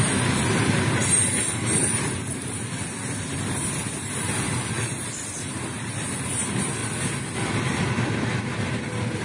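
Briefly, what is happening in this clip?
A heavily loaded freight train's open-top gondola wagons rolling past: a steady rumble and clatter of steel wheels on the rails, with brief high-pitched wheel squeals now and then.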